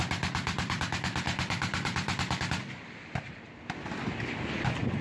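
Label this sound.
gunfire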